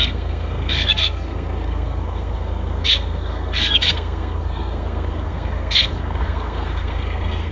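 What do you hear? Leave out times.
Birds calling.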